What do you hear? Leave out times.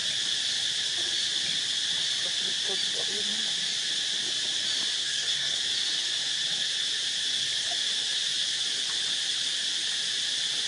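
Steady, unbroken high-pitched drone of a chorus of insects.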